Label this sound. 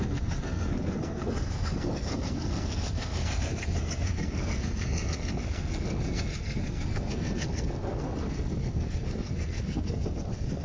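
diesel train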